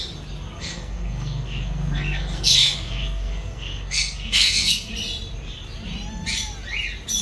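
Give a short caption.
Newborn kittens squeaking while they nurse: short, high-pitched squeaks and chirps, scattered irregularly.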